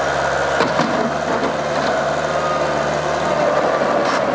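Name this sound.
skid steer engine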